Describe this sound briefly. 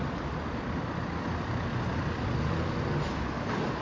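Double-deck heritage electric tram running slowly round a curve of track, a steady low running noise from its motors and wheels on the rails.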